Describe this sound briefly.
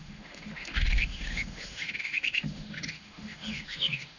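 A flock of crested finchbills calling and chattering.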